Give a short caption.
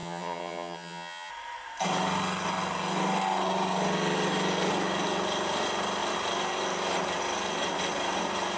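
Milling machine running with an end mill skimming the face of a small metal cylinder end plate held in a vise: a steady motor and spindle whine with cutting noise on top.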